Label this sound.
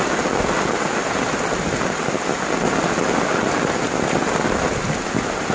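rain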